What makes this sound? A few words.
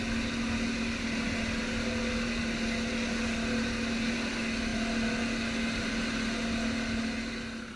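outboard motor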